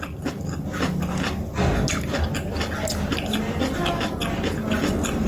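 A man chewing a mouthful of boiled eggplant and rice close to a clip-on microphone: a run of quick, irregular wet clicks and smacks of the mouth.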